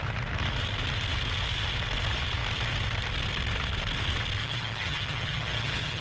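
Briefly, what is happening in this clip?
Loud, steady rush of freefall wind buffeting the camera's microphone, a deep rumble under a hiss.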